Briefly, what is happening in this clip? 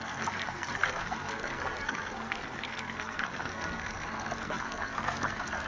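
Lake water lapping and splashing close to the microphone: a steady wash of small trickling splashes from wind-driven chop.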